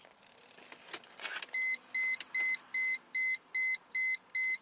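Mercedes-Benz W210 E320's key-left-in-ignition warning chime: short, high, evenly spaced beeps, about three a second, starting about two seconds in. It signals that the key is still in the ignition. A few faint clicks come before it, and a sharp click comes near the end.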